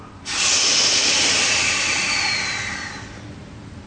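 Suspended cymbal struck about half a second in, its hissing shimmer fading away over about three seconds.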